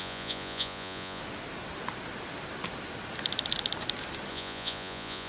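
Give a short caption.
Common wood pigeon pecking at bare soil: five short bursts of rapid, faint clicks, with a few single clicks between them.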